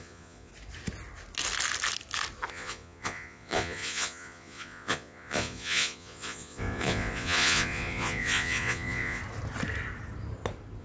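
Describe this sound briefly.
Curved machete chopping into a dry coconut's fibrous husk.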